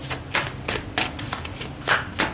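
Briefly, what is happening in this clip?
Tarot deck being shuffled by hand.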